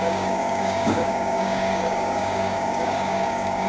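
Steady electrical hum of operating-room equipment, with a lower drone that swells and fades about once a second and a faint short beep repeating a little under once a second.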